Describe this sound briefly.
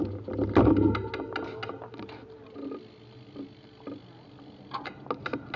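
Scattered clicks and knocks from a road bike being handled and moved.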